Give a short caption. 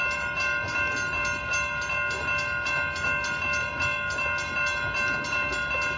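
Railroad crossing warning bell ringing steadily as the crossing stays activated, a malfunction put down to a burned-out coil in its hold clear device.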